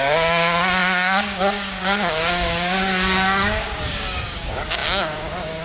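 Motorcycle engine accelerating hard: its pitch climbs, dips briefly at a couple of gear changes and holds high, falls away about three and a half seconds in, then rises again in a short rev about four and a half seconds in.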